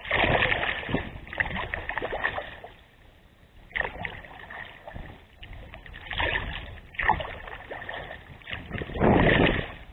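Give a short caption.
Kayak paddle strokes.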